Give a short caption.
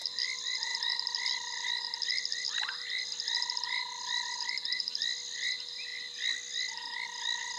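A chorus of frogs calling at a waterhole at night: a dense, rapid pulsing of high-pitched calls throughout.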